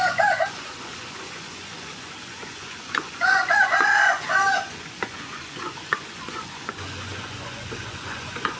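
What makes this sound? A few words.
rooster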